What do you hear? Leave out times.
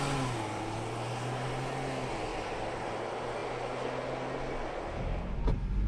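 A 2021 Ford Bronco Wildtrak's twin-turbo 2.7 L EcoBoost V6, heard from inside the cabin, pulling hard on a full-throttle 0-60 run with the stock tune.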